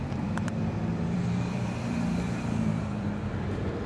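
Steady car engine and road noise of a car driving along, with two short clicks about half a second in.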